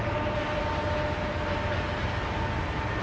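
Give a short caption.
Long freight train of open-top cars rolling past at a distance.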